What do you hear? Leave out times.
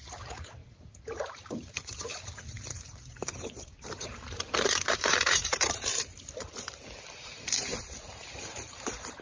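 Hands in cotton work gloves sifting through ash and charred wood, with crunching, rustling and light scraping of charcoal pieces on a slotted metal grate.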